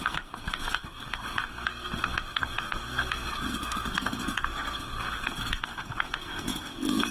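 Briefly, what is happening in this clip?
Dirt bike engine running on and off the throttle on a rough trail, under a constant clatter of sharp clacks and rattles from the bike jolting over the bumps.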